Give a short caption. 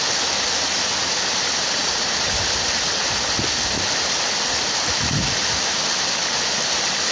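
Small landscaped waterfall tumbling over stacked boulders into a pond: a steady, even rush of falling and splashing water.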